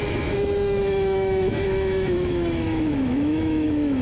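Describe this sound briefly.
Racing sportbike engine at high revs, heard from on the bike, holding a near-steady high pitch.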